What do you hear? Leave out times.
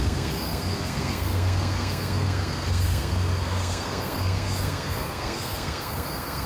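A steady high-pitched insect trill, like a cricket's, over wind rustling the leaves of the trees.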